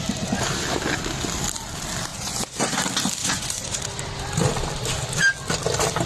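Burning charcoal and embers dropped and pushed about on a metal pot lid with a long-handled metal spoon: irregular clatters, scrapes and crunches of the coals. The coals are being heaped on the lid to cook the pulao on dum.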